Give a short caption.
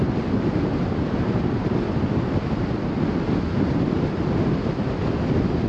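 Steady rush of wind on the microphone mixed with tyre and road noise from a vehicle driving at speed along a highway.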